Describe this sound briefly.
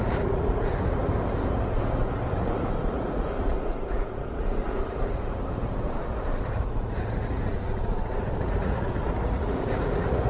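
Suzuki Access 125 scooter's single-cylinder engine running steadily on the move, under loud wind rumble on the microphone.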